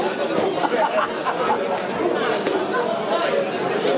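Spectators' voices talking and calling out over one another in a large hall, a dense steady chatter with a few short sharp knocks in among it.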